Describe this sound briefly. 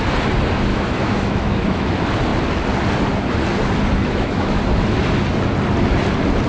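Astondoa motor yacht running past at speed: rushing water from its bow wake and churned sea over a faint low engine hum, with wind on the microphone. The sound stays steady throughout.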